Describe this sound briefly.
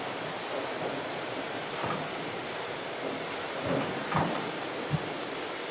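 JNR Class C62 steam locomotive exhaust beats, played from a vinyl record.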